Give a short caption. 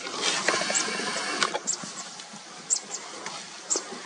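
Open-country wildlife ambience.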